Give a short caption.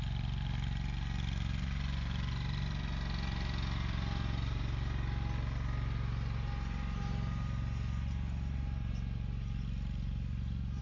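AGCO Allis garden tractor's engine running at a steady speed while the tractor drives along, towing a fertilizer cart.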